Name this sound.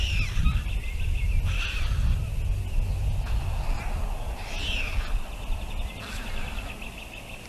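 bird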